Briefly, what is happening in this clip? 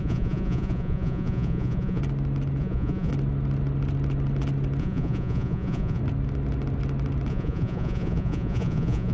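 Car driving at a steady highway speed: a steady low drone of engine and road noise over an even rush of tyre noise.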